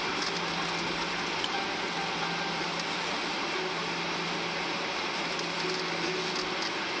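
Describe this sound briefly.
Steady cabin roar of a Boeing 737-800 rolling along the runway after touchdown: its CFM56 engines and airflow over the wing, with a constant low hum and a few faint rattles.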